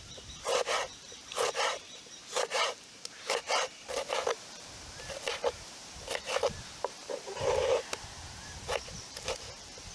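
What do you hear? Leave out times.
Kitchen knife chopping onions on a wooden cutting board: irregular sharp chops, a few quick runs of strokes and some short pauses.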